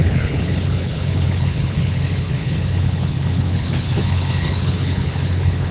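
Truck engine idling steadily: a low, even hum.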